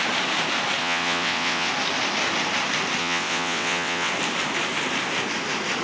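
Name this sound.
waterfall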